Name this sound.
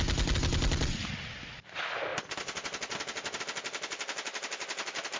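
rifle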